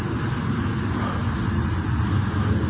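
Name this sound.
insects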